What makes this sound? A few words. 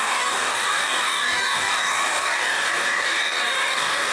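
heat gun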